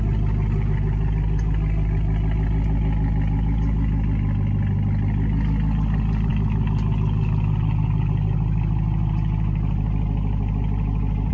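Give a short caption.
Cadillac CTS-V's supercharged 6.2 L V8 through Black Widow Neighborhater mufflers, cold-started.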